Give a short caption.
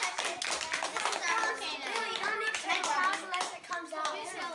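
Children talking and exclaiming over one another.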